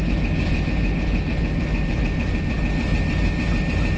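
An Indian Railways WDM-3D diesel-electric locomotive running steadily as it approaches slowly, a deep engine rumble with a steady high-pitched whine over it.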